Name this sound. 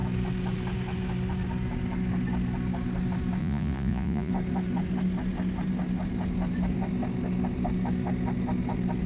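vehicle engine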